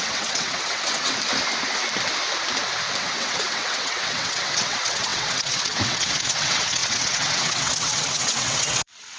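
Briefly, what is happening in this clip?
Steady rush of river water running over rocks, an even hiss.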